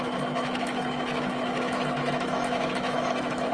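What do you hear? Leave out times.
HP 7585B pen plotter drawing: its carriage and paper-drive motors whir and buzz without pause as the pen moves across the sheet, over a constant low drone.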